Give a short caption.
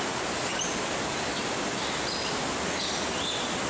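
Small birds chirping in many short, high notes, scattered throughout, over a steady hiss.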